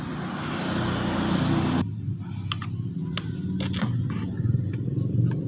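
A steady low rumble with a hiss over the first two seconds that cuts off suddenly, then a few sharp clicks.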